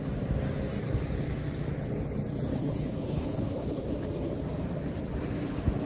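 Steady low drone of a running engine, even throughout with no sharp sounds.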